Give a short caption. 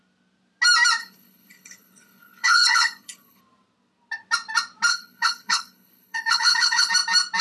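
Greater white-fronted goose ('speck') calling.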